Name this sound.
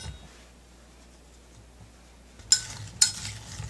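knife chopping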